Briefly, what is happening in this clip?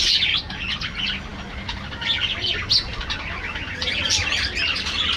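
A flock of budgerigars chattering.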